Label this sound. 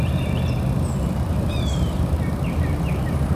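crow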